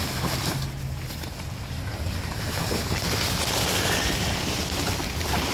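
Rustling and crumpling of the Gazelle T4 tent's fabric as it is stuffed into its carry bag, louder for a second or two around the middle.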